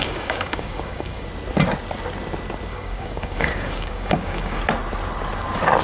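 Snap-off utility knife blade cutting and prying at the plastic housing of a Samsung laser toner cartridge: about six scattered sharp clicks and taps, the loudest about four and a half seconds in.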